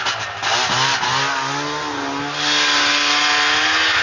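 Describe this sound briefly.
A small petrol engine runs off to one side.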